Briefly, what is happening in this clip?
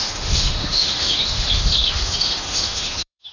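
Birds chirping continuously.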